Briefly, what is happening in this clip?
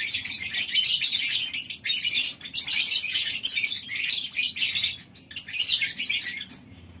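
A colony of lovebirds chattering together: a dense, continuous mass of high-pitched chirps and squeaks, with a few brief lulls.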